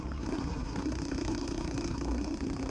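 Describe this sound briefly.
Briggs & Stratton LO206 single-cylinder four-stroke kart engine running at racing speed, heard from on board the kart.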